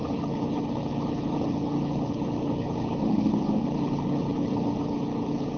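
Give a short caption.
Stepper motors of a Prusa Mendel 3D printer humming steadily as they drive the axes and move a Sharpie across paper.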